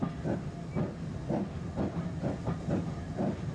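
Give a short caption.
Steam locomotive pulling a train away from a station.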